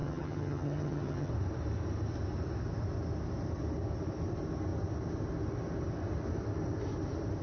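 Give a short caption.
Steady low rumble of an airliner in flight, heard inside the aircraft's lavatory.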